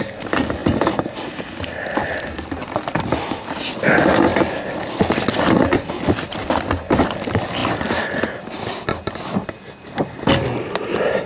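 Pipe wrenches on a threaded steel pipe at a brass well tee: a run of sharp metal clicks and knocks with scraping and rustling between, loudest about three and a half seconds in.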